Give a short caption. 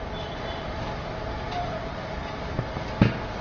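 Hands tossing and squeezing wet shredded cabbage with chilli powder and water in an aluminium bowl, over a steady background hum, with three sharp knocks spread through it.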